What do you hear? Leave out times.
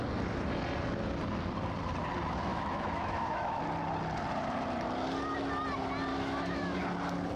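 A pack of Ford Crown Victoria stock cars racing on a dirt oval, their V8 engines running loudly, with pitch rising and falling as the cars accelerate through the turns and pass.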